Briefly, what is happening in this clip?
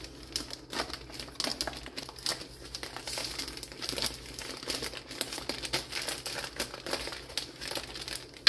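Unicorn 3T plastic spawn bags full of hydrated white millet crinkling and rustling as they are pushed and squeezed down into a Presto 23-quart aluminium pressure canner. The crinkling is irregular throughout.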